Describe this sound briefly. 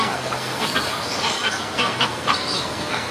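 Magpie goose bathing, splashing water with its wings and body, with many short bird calls throughout.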